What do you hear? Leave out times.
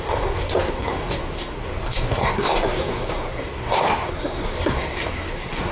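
Fingers mixing and scooping soft khichdi on a stainless steel plate: an irregular scatter of small clicks and scrapes.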